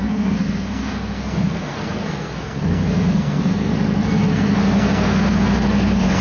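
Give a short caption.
A 4x4's engine running low and revving up and down as it crawls over a rocky track.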